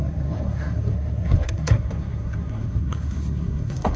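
Pickup truck engine idling with a steady low rumble, with a couple of light clicks about one and a half seconds in.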